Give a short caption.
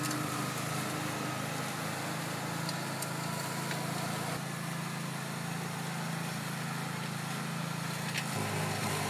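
The Briggs & Stratton Vanguard V-twin engine of a Meccanica Benassi FOX 95 flail mower runs steadily under load as the flail rotor cuts through tall grass and weeds.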